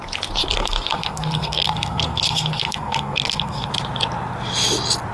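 Noodles being eaten from a foil-lined pouch: many small sharp clicks and crinkles as a fork digs into the pouch, with biting and chewing.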